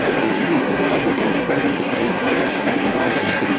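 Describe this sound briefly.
BNSF double-stack intermodal train's container well cars rolling past, loud and steady.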